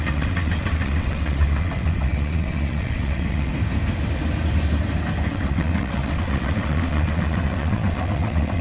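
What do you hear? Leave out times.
Union Pacific freight train of double-stack container cars and autorack cars rolling past: a steady, heavy rumble of steel wheels on rail.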